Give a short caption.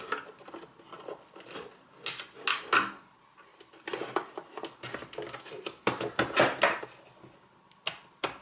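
An electric shower's plastic casing and internal parts being handled and unscrewed with a screwdriver: irregular clicks, rattles and knocks of plastic and metal parts, in busy stretches with short pauses between.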